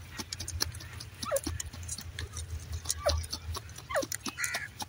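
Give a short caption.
Grey francolin digging and pecking in dry soil: faint, rapid clicks and scratches.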